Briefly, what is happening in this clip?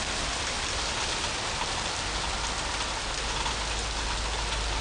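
Light rain falling steadily, an even hiss with scattered single drops ticking.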